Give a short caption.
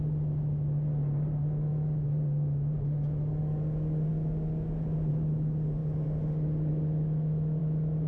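Renault 5 GT Turbo rally car's engine heard from inside the cabin, held at steady revs for a long stretch.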